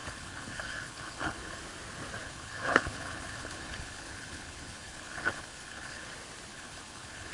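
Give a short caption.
Scattered faint knocks, taps and scrapes of ice-climbing gear against a frozen waterfall, about half a dozen sharper ones among them.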